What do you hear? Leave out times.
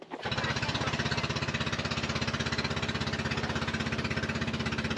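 Small boat's engine running steadily at speed, a loud, rattling drone.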